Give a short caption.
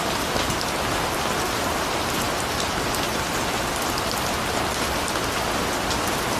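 Steady rain falling, an even hiss with many small drop ticks scattered through it.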